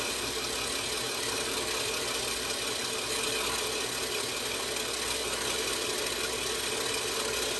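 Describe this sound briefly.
WEN 4x6 horizontal metal-cutting bandsaw running steadily, its blade cutting through metal stock clamped in the vise under flood coolant.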